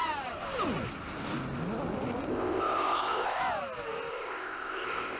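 Racing quadcopter's brushless motors (2204 2300kv) spinning tri-blade props, whining with throttle: the pitch drops steeply about half a second in as the throttle is cut, then climbs to a peak around three and a half seconds in and falls again.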